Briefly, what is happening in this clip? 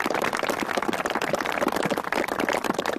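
Outdoor crowd applauding.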